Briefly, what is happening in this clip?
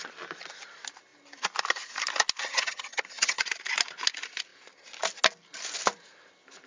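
Irregular handling noise: rustling and scraping, with many short sharp clicks and knocks, as objects and a handheld camera are moved around a microwave oven.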